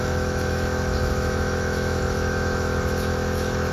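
Steady electrical hum, an unchanging drone of several fixed pitches under faint hiss, with no distinct work sounds.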